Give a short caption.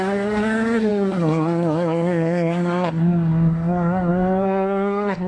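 Rally car engine held at high revs on a special stage. The pitch stays high, with a few brief dips where the throttle is lifted or a gear is changed.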